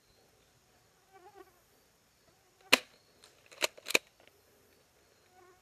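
Three sharp airsoft gun shots: a single loud one about two and a half seconds in, then two more close together about a second later.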